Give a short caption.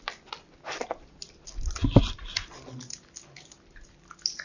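Dogs chewing and crunching carrot and broccoli pieces from a steel plate: irregular crunches and clicks.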